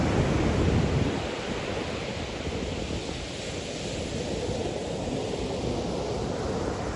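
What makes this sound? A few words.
ocean waves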